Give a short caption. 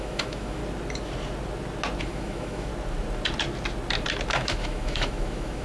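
Keys clicking on a computer keyboard: a few scattered presses.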